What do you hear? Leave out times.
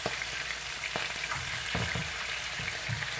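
Salmon pieces frying in hot oil in a frying pan: a steady sizzle with scattered sharp pops of spitting oil as the pieces are turned over.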